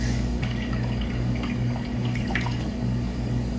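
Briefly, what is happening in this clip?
Metal spoon stirring milk in a ceramic pitcher.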